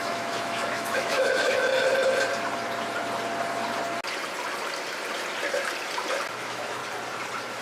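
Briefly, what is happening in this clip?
Steady sound of running water and circulation in an aquarium room.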